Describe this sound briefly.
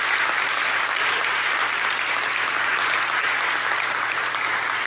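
Audience applauding.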